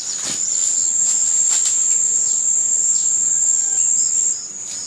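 Insects chirring in one steady high-pitched note, with a few faint bird chirps and light scattered rustles.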